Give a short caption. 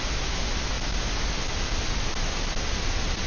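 Loud, steady static hiss from a nest camera's audio feed.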